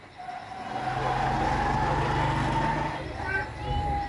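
A motor vehicle passing by, its engine sound swelling to a peak about two seconds in and fading away by about three seconds.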